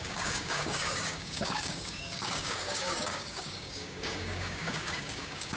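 Handling noise from a handheld camera brushing against a tarp curtain: several sharp knocks and rustles over a steady low background hum.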